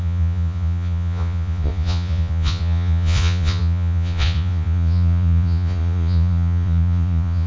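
A quick series of sharp metallic clicks and clacks from the Cometa Orion bullpup PCP air rifle's action being cycled to reload between shots, heard over a steady low rumble.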